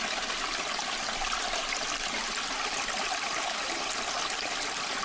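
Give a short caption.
A shallow rocky creek running, a steady rush of water.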